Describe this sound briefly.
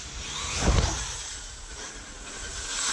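Electric radio-controlled truck running on a 12-cell battery, its motor whine and tyre noise rising and falling as it drives and jumps, over a rough wind rumble on the microphone.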